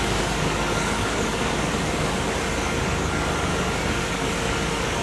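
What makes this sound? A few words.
trencher engine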